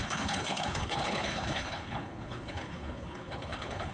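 Steel looping roller coaster train rattling along its track as it passes, a dense clatter loudest in the first second and a half, then dying away.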